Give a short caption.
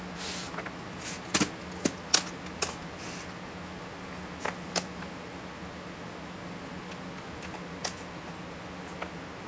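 Scattered light clicks and knocks of small parts being handled on a workbench: wires, crimp terminals and a plastic parts organizer box being opened and rummaged.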